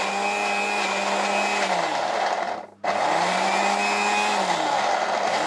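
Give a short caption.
Jaipan mixer grinder motor grinding garlic cloves in a small stainless steel jar, pulsed on and off: about four runs, each rising in pitch as it spins up and dropping as it slows.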